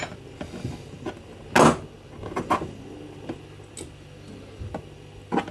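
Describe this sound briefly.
Copper pipe and copper wire being handled on a workbench: scattered metallic clinks and knocks.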